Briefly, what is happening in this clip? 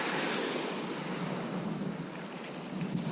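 Rough sea breaking and washing up a shingle beach.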